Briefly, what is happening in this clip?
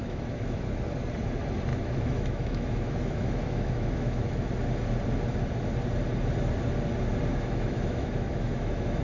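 Steady drone of a truck driving, engine and road noise running evenly.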